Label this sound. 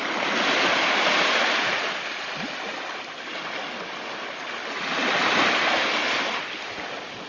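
sea waves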